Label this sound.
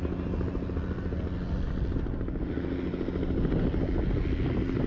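aircraft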